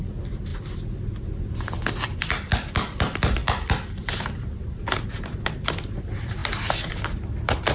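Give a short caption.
Hands handling crinkly paper and tape.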